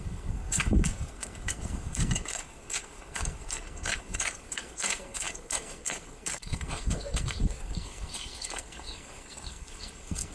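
Garden hoe chopping and scraping dry, stony soil in short irregular strokes: a quick run of sharp clicks, several a second, with a few dull thumps, the loudest about half a second in.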